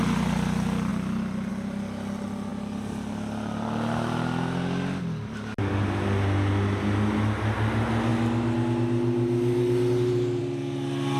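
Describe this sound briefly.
Motorcycle engines passing one after another through bends, their pitch rising and falling as the riders open and close the throttle. The sound switches abruptly from one bike to the next a few times.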